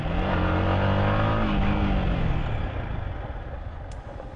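Yamaha MT-15's single-cylinder motorcycle engine under way: the revs climb for about two seconds, then drop off and the engine sound fades as the bike slows.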